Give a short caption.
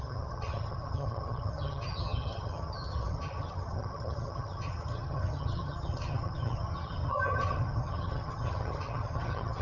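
Arena ambience.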